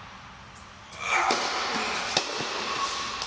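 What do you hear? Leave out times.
Tennis ball struck by rackets and bouncing on an indoor hard court during a rally: a few sharp knocks, each echoing in the large hall.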